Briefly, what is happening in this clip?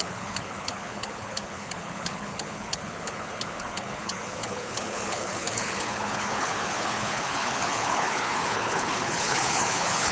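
Car cabin noise at highway speed: steady tyre and engine sound.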